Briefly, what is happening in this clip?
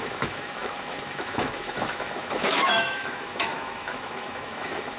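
Gas burner heating an empty frying pan: a steady hiss with a faint hum, broken by a few sharp knocks and clinks.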